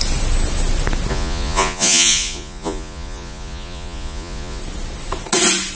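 A manual four-pole bypass changeover switch in a distribution box being thrown by hand to move the house supply onto inverter backup power: two sharp snaps about three and a half seconds apart, with a few faint ticks before the first.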